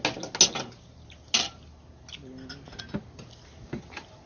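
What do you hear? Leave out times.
Cutlery clicking and clinking against plates and oyster shells as people eat, in scattered sharp clicks.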